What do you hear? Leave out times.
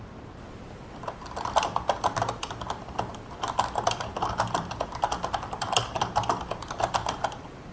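Typing on a computer keyboard.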